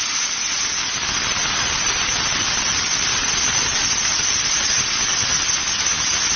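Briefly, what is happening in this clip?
HSG 4 kW fiber laser cutting 12 mm stainless steel plate: a steady hiss of the assist-gas jet through the cutting nozzle as the beam cuts.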